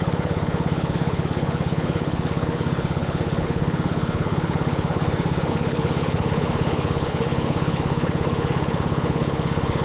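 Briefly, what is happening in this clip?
Riding lawn tractor's engine running just after a cold start.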